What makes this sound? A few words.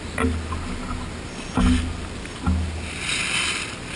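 camera rig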